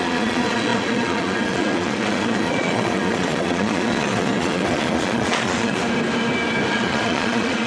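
Freight train's covered hopper cars rolling past: a loud, steady din of steel wheels on rail, with a constant ringing hum running through it.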